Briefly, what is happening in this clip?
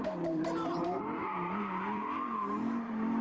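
Audi R8 V10 RWS's naturally aspirated 5.2-litre V10 rising and falling in pitch again and again as the throttle is worked through a drift, with the rear tyres squealing.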